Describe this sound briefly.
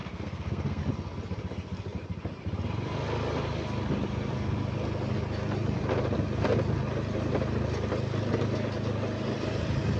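Small motorcycle engine running steadily while riding, with wind noise on the microphone.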